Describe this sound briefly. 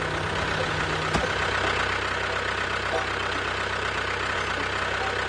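Mini tractor forklift's motor running with a steady drone.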